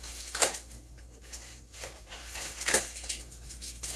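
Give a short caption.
Packaging wrap being pulled off a small item by hand.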